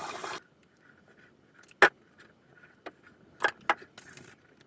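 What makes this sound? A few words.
sink tap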